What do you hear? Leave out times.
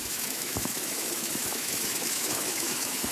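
Steady rushing of a small forest stream, with occasional footsteps crunching on snow and dead leaves.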